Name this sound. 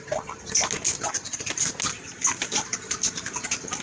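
clicks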